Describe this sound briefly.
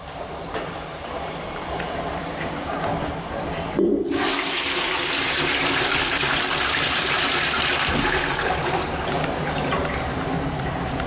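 Wall-hung Twyford Sola rimless toilet with a concealed cistern, flushed by its DVS sensor.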